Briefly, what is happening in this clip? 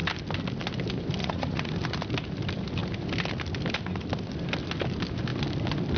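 Dense, steady crackling over a low rumble, with many sharp cracks close together; it starts abruptly.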